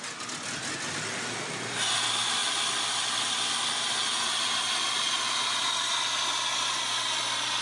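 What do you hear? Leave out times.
1975 Sullair portable air compressor running.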